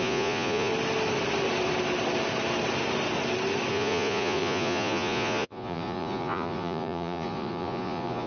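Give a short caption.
Compressed-air spray gun hissing steadily as finish is sprayed onto wood.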